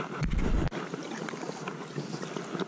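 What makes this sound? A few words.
kayak paddling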